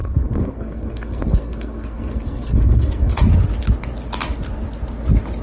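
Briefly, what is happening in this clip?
Shiba Inu chewing and biting a large dried-meat chew treat: irregular crunches and clicks of teeth.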